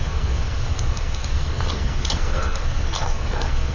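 Scattered, irregular clicks of a computer keyboard and mouse being worked, over a steady low hum.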